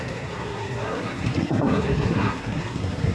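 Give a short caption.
People's voices talking over a steady low background hum.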